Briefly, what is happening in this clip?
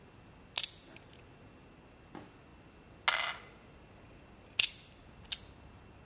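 Small hard plastic parts clicking and clattering as a micro RC car is lifted off its plastic display base and its roof cover is taken off.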